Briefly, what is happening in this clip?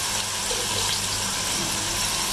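Steady sizzle of sliced onions frying brown in hot oil in a steel pot.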